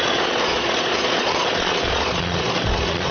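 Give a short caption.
Electric mixer running steadily, its beaters whisking egg whites toward stiff peaks.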